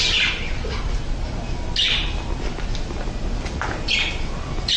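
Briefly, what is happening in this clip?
Budgerigars calling in an aviary.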